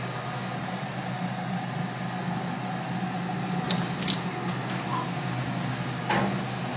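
Otis elevator car with a steady low hum, two short clicks about three and a half seconds in as the floor-2 call button is pressed, and a sharper knock near the end.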